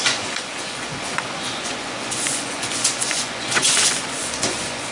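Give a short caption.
Classroom room tone with scattered small clicks, knocks and paper rustling as pupils write at their desks.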